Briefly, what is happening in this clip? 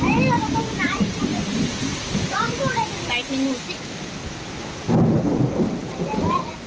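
Heavy rainstorm: steady rain with strong gusty wind through the trees.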